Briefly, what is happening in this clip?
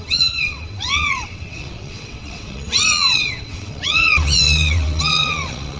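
Four-week-old kittens meowing over and over: high, thin calls that each rise and fall, coming one after another with short gaps.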